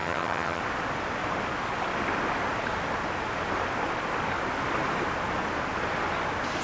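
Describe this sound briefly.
River water flowing with a steady rush.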